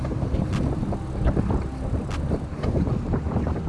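Wind buffeting the microphone of a camera on a moving bicycle, a dense low rumble mixed with tyre noise from the road. Three sharp clicks come about a second and a half apart.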